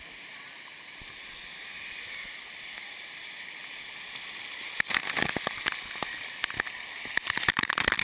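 Steady hiss of water pouring from a pool waterfall, then from about four and a half seconds in, heavy splashing and spattering close up as the falling water strikes right by the microphone, loudest near the end.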